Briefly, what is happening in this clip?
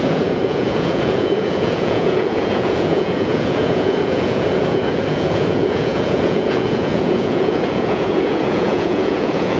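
Container freight train hauled by two EF-class electric locomotives approaching and passing: steady high tones as the locomotives near.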